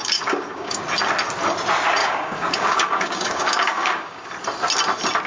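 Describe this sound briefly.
Heavy steel chain clinking and rattling as its links are handled and pulled against a chain binder's hook, many sharp metal clicks in quick succession.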